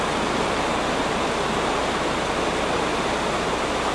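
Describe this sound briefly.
Steady rain, an even hiss with no breaks or changes.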